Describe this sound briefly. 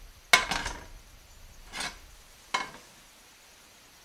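About a dozen short, irregular knocks spaced unevenly.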